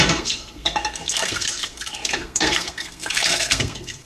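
Diced raw potatoes tumbling from a plastic colander into a pot of cold water: a quick run of irregular splashes and plops that stops just before the end.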